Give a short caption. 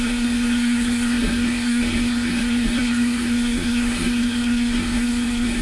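Small electric fan running steadily on the workbench: a constant hum with an even hiss over it, unchanging throughout.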